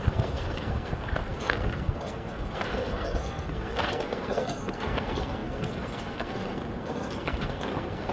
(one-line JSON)
{"title": "Konsul-Smidt-Straße, Bremen, Germany - Jangling masts", "date": "2020-05-14 12:00:00", "description": "The jangling sounds of boat masts in the wind.", "latitude": "53.09", "longitude": "8.78", "altitude": "7", "timezone": "Europe/Berlin"}